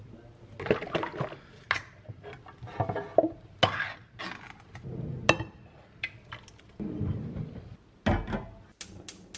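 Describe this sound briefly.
Kitchen clatter: a tin can handled and its contents tipped into a stainless steel saucepan, with metal clinks and knocks.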